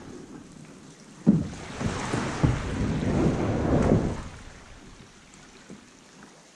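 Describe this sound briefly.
Plastic sit-on-top kayak hull grinding and scraping over beach pebbles as it is pushed down into the sea, in several loud rough spells.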